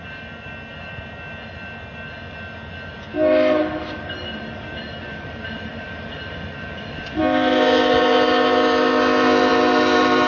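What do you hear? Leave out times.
Union Pacific diesel freight locomotive sounding its horn for a grade crossing.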